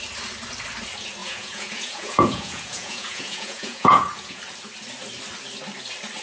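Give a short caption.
Birds chirping faintly in quick, repeated short notes.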